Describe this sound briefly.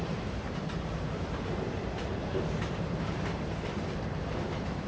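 Freight train of autorack cars rolling past: a steady rumble of steel wheels on the rails, with a few faint clicks scattered through it.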